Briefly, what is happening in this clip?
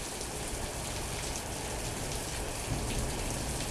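Steady rain falling, with low rumbles of thunder swelling up several times.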